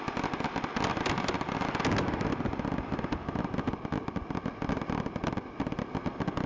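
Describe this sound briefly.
Aerial fireworks display: shells bursting and crackling in a rapid, unbroken barrage.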